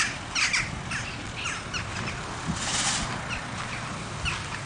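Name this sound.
vehicle engine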